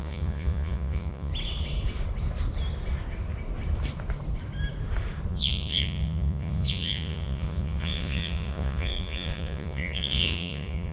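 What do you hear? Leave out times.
Several songbirds calling and singing, faint.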